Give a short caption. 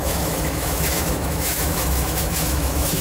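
Thin plastic food-prep gloves crinkling and rustling, with soft wet squishing, as hands squeeze a lemon over raw fish steaks and handle them on a steel platter; the noise comes in short irregular bursts.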